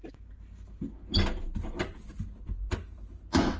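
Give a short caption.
Handling noises from fitting reupholstered seat cushions into a kei truck cab: a run of scattered clicks, knocks and rustles.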